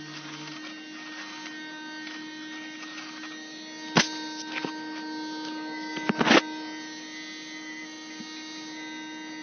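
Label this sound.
vacuum cleaner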